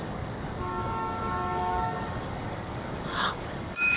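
A car horn sounding once for about a second, a steady two-note chord, over a low street background. A brief soft rustle comes near the end.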